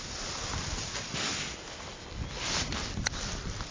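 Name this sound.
wind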